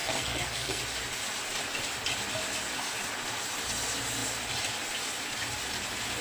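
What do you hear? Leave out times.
Kitchen tap running steadily into a sink while raw chicken pieces are rinsed and rubbed by hand under the stream.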